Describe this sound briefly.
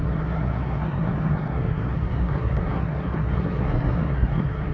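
Motorcycle engine running steadily at cruising speed: a steady low hum under the even rush of the ride.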